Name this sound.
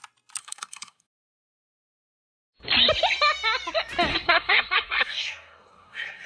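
cat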